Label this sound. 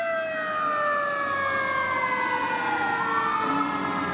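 siren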